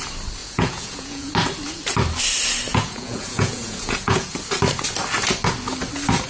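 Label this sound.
basketball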